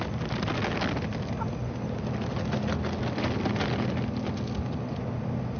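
Hens pecking at scattered spinach leaves on dry dirt: irregular soft clicks and rustles that thin out after about four seconds.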